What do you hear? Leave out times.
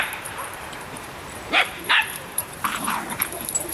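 Small dog barking: a few sharp single barks.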